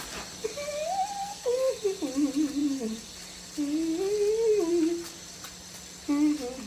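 A child humming a wandering, meandering tune in three phrases with short pauses between them, the pitch gliding up and down.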